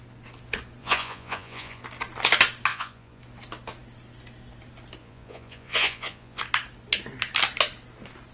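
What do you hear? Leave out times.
Plastic blister package of a diecast model car being pried and torn open by hand.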